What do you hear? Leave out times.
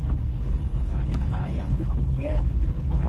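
Inside a car driving on a snow-covered road: a steady low rumble of engine and tyres, with a voice heard over it at times.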